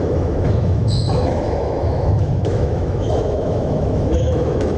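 Squash rally: the ball knocking sharply off rackets and the court walls every second or so, with short high squeaks of court shoes on the wooden floor, over a steady low hum.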